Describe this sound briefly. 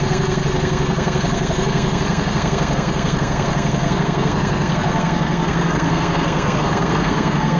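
1930 Atlas Diesel type C2DKV monoblock compressor, a diesel engine and air compressor in one casting, running steadily with a fast, even beat.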